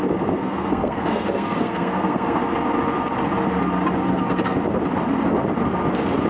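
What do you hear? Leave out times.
Caterpillar 345C hydraulic excavator working hard under load as it drags a mired crawler dozer out of mud and water: a steady diesel engine and hydraulic whine with metallic clanking and squealing.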